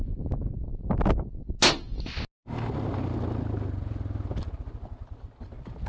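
Several gunshots at a boar hunt, a second or so apart, the loudest about one and a half seconds in. After a short break, a steady rushing noise that slowly fades.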